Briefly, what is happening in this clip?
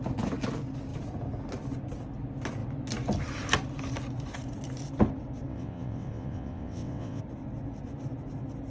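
Hand sounds of annotating a paperback book.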